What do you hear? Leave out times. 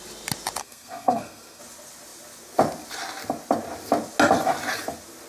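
Soft bread dough being kneaded by hand in a glass bowl: irregular short slaps and knocks against the glass.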